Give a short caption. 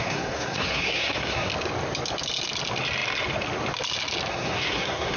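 Small stream trickling steadily over rocks.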